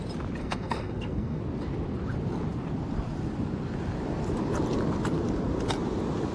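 Wind buffeting the microphone over the steady wash of ocean surf, with a few sharp clicks and taps, a cluster in the first second and more around five seconds in.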